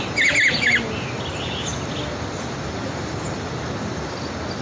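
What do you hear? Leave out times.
Small birds calling in about four short bouts of rapid repeated chirps and quick high whistles that slide downward, with quiet gaps between them.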